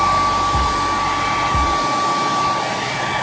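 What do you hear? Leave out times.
Hot-air blower running steadily, a rushing noise with a steady motor whine, heating a warranty sticker's adhesive so it can be peeled off.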